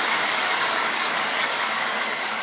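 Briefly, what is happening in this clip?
Twin-spindle rope-making machine running.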